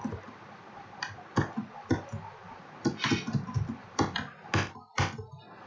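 About ten faint, sharp clicks at uneven spacing, from a computer being used to step through presentation slides.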